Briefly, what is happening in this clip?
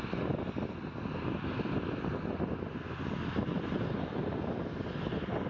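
Airbus A321 airliner on final approach with landing gear down, its jet engines running at approach power in a steady, even rumble.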